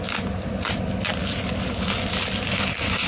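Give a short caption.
Plastic bubble wrap crinkling as it is cut open with a small blade and peeled apart by hand, with scattered sharp crackles.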